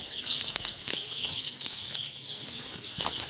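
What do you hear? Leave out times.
A brooder full of young Joper chicks peeping continuously, many high, short chirps overlapping into a steady chatter.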